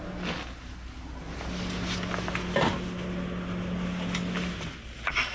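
Footfalls and knocks as a person climbs down a ladder through a deck hatch into a boat's engine room, with a sharper knock about two and a half seconds in and another near the end. A steady low hum runs underneath.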